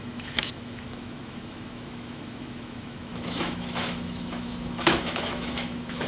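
Stick of homemade wood charcoal scratching across brown kraft paper in short, irregular strokes, starting about halfway in, over a faint steady hum.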